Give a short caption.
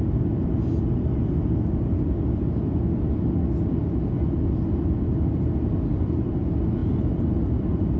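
Cabin noise of a Boeing 737 MAX 8 in descent: the CFM LEAP-1B engines and the airflow over the fuselage heard from a passenger seat as a steady, deep rush that does not change.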